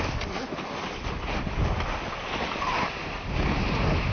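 Wind buffeting a GoPro action camera's microphone with a low rumble, mixed with the rushing, crunching noise of riders running through wet, slushy snow to their mountain bikes. The low rumble eases briefly about half a second in.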